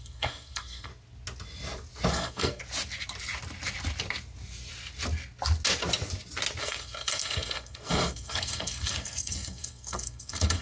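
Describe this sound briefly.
Bearded dragon biting and chewing a strip of mango held out by hand.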